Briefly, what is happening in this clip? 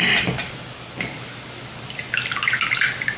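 A stainless-steel mesh tea infuser clinks against a glass mug as it is lifted out.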